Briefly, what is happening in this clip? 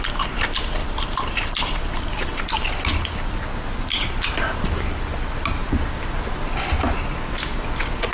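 A person chewing a mouthful of kimchi stew close to the microphone, with irregular wet mouth clicks and smacks.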